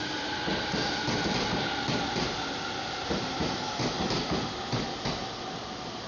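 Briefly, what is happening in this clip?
A JR East E231/E233-series electric commuter train pulls in and slows to a stop.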